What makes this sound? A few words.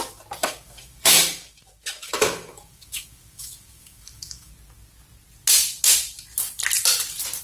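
slime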